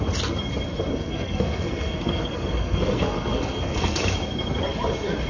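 Airport moving walkway running: a steady low rumble with a faint high whine, and a couple of short clatters about half a second in and again around four seconds in.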